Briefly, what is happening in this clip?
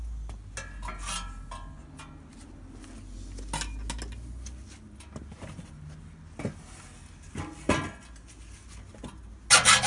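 Hacksaw cutting through the steel frame tube of a Triumph T300 motorcycle frame.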